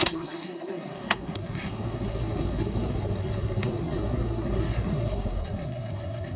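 Outboard motor running, its hum filling in about half a second in and then holding steady; the cooling water pump is frozen and not yet pumping water.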